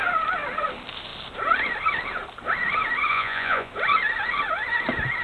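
A dog whining: a high, wavering whine that rises and falls in pitch, in several long stretches with short breaks.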